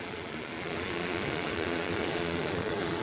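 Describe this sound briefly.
Gujarat Mail's LHB passenger coaches rolling slowly past, a steady running noise of wheels on rails.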